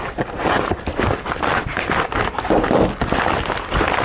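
A plastic shipping mailer bag being torn open and crinkled by hand: a dense, irregular run of crackles and rustles.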